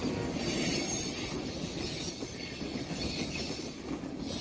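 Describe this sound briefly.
Freight train hopper cars rolling past on a steel trestle: a steady rumble of steel wheels on rail, with brief high-pitched wheel squeals several times, slowly fading as the train goes by.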